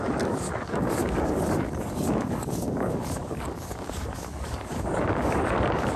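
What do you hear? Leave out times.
Strong wind buffeting an unshielded camera microphone: a loud, uneven rumbling roar that rises and falls with the gusts.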